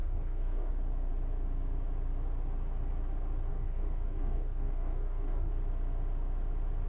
Soundscapes > Other
Car Volvo XC40 Int Start Run Stop Zoom H1n
Car, Int, Start, Run, Volvo, Stop, XC40